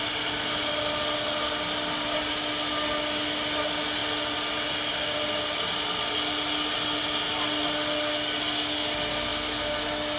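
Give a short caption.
CNC router spindle cutting grooves into a solid wood door panel: a steady high whine over the hiss of the bit chewing through the wood.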